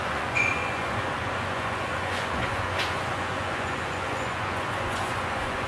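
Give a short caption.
Steady hiss of room tone.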